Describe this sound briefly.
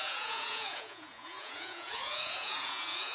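Electric motor and gears of a Duratrax Evader RC monster truck whining as it spins donuts through standing water on concrete, the pitch swinging up and down over and over with the throttle.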